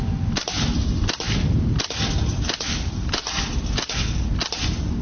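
KWA MP7 gas-blowback airsoft gun on propane fired semi-automatically: eight sharp single shots, evenly spaced about two-thirds of a second apart.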